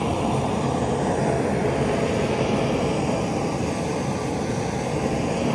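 Handheld electric heat gun blowing hot air, a steady loud rushing whir, warming the white pigment line on wet epoxy resin.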